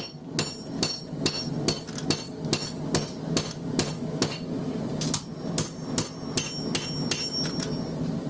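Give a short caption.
Hand hammer forging red-hot XC75 carbon steel on an anvil, shaping the blade of a forge-finish knife.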